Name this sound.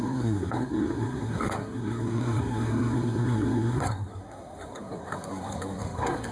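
truck exhaust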